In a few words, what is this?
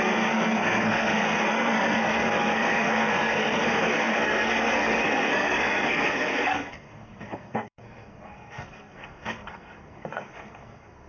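machine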